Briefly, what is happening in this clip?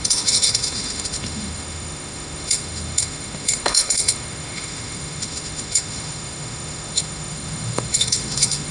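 Mexican jumping beans rocking and hopping on a ceramic plate, giving irregular clusters of faint light clicks and taps; each jump is set off by the moth caterpillar inside the seed jerking.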